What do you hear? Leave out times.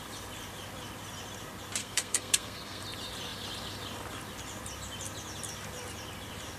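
Australian kelpie gnawing a lamb sparerib on the metal floor tray of a wire crate: scattered sharp clicks and crunches of teeth on bone.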